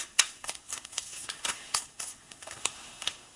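Tarot cards being shuffled by hand: a quiet run of quick, irregular card snaps and clicks.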